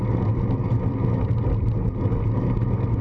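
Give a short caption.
Wind and road noise picked up by a handlebar-mounted GoPro on a moving bicycle: a steady low rumble from tyre vibration on rough asphalt carried through the handlebar, mixed with wind over the camera housing.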